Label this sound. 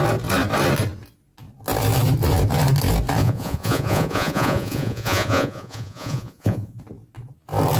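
bread knife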